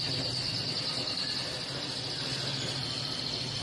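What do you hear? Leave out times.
An insect trilling.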